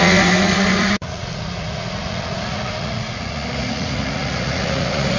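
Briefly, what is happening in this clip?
Motorcycle engines accelerating through a hairpin bend, pitch rising as each bike pulls away; several passes are cut together.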